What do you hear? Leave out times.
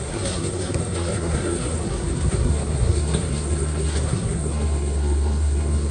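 Honey bees buzzing steadily over an open hive box, with a few sharp clicks as a metal hive tool works the wooden frames.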